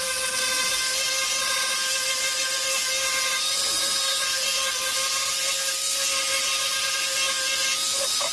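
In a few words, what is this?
power tool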